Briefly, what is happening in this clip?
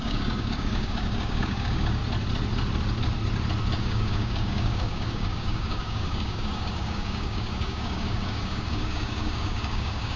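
1984 Hurst/Olds Cutlass's 307 cubic-inch V8 idling steadily with a low, even rumble.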